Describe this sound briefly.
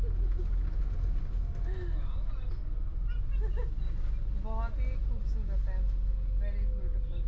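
Open-top double-decker bus in motion: a steady low rumble of the engine and road running, with wind buffeting from the open upper deck. Passengers' voices come and go over it.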